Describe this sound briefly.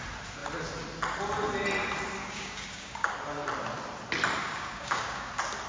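Table tennis ball clicking off paddles and bouncing on the table in repeated sharp ticks during rallies, with voices in the background.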